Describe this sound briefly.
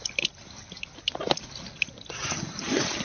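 A few light clicks and taps of a part being fitted onto the motorcycle by hand.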